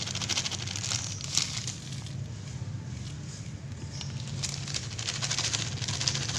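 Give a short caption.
Salt crunching and grating in a plastic bowl as it is scraped and pressed down over raw egg yolks to cover them, a dense fine crackle.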